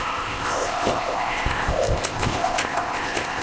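Light handling sounds of a mesh fishing keepnet being lifted out of the river: soft rustles and scattered small clicks and knocks.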